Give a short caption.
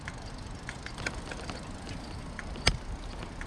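Bicycle coasting along a path: a low rumble of wind on the microphone and tyre noise, with scattered sharp clicks and knocks from the bike.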